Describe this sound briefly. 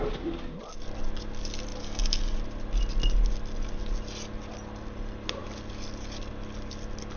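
Kitchen prep on a bamboo cutting board: roasted peppers being handled and rubbed, with scattered small clicks.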